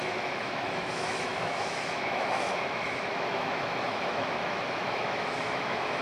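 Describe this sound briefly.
Bombardier T1 subway car running between stations through a tunnel, heard from inside the car: a steady, even rumble with faint steady tones in it.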